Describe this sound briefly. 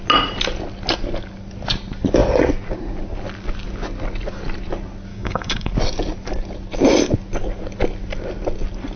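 Close-miked chewing and wet mouth sounds of someone eating braised meat, with many small clicks and smacks.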